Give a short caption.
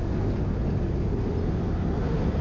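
Car driving on a gravel road: steady engine and tyre-on-gravel noise, with the engine note drifting slowly up and down.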